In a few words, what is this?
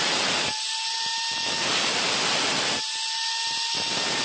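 angle grinder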